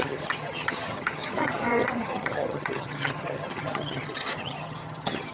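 Indistinct voices of players and spectators around a baseball field, with scattered sharp clicks and knocks.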